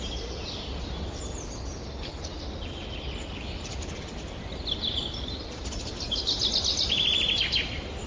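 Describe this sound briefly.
Several songbirds singing and calling in a summer forest: scattered chirps and whistles throughout.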